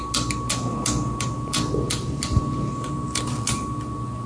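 A quick run of sharp hard-plastic clicks and taps, about three a second, as a small plastic toy figure and its crystal cap are handled; they stop shortly before the end. A faint steady high whine runs underneath.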